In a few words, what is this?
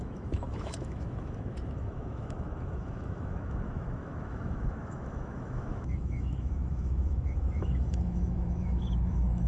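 vehicle engine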